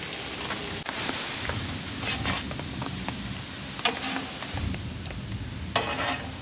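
Stir-fry vegetables sizzling on a Blackstone tabletop steel griddle, with a metal spatula scraping across the griddle surface in several short strokes as the food is scooped into a bowl, over a steady hiss.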